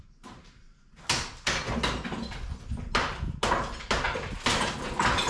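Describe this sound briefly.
Hand demolition of an old masonry wall: repeated heavy blows on stone and plaster with clattering rubble. A few scattered knocks come first.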